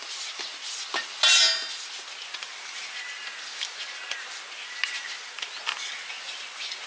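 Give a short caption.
Scattered light clicks and taps of hands shaping dough balls and setting them on large metal trays.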